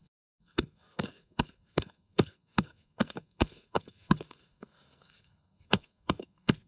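Hatchet chopping into a snapping turtle's carcass and shell: a run of sharp strikes about two and a half a second, pausing for a second or so midway and then carrying on. It is chopping at where the tail is stuck.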